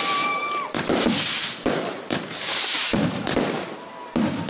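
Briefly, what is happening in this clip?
Fireworks display.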